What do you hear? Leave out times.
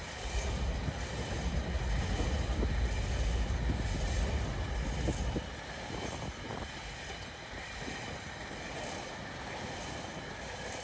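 Freight train wagons rolling past close by: a steady rumble of steel wheels on the rails with a regular clickety-clack.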